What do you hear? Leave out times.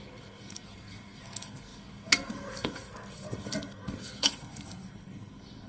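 Spoon and metal bowl clinking and scraping against a pressure cooker pot as wet chunks of marinated mutton are transferred into it.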